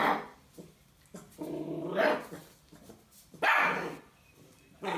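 Bull terrier puppy barking in play at a plastic water bottle, about four sharp barks with quiet gaps between, one of them drawn out longer, the loudest near the end.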